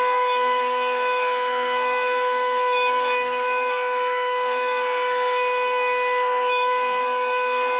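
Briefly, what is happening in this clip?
Woodworking power saw running with a steady high whine while cutting wood.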